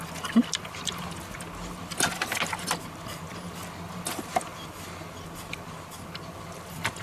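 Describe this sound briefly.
Scattered light clicks and taps of thin apple slices being picked out of a stainless steel bowl and laid by hand onto pizza dough, over a faint steady low hum.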